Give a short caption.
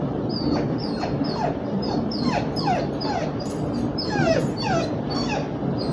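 A dog whining.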